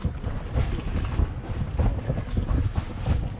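Wind buffeting a body-worn GoPro's microphone, a loud, gusty rumble broken by frequent irregular thumps.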